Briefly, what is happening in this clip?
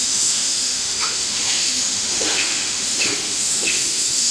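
QTJ4-25D concrete hollow block making machine running.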